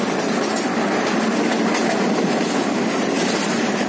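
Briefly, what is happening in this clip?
Running noise of a moving train heard from inside a carriage at an open window: a steady loud rumble and rattle of wheels on rails with faint rail clicks, as the train crosses a river bridge.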